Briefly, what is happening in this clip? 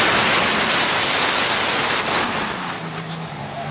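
Diesel Supersport pulling tractor under full load pulling the brake sled.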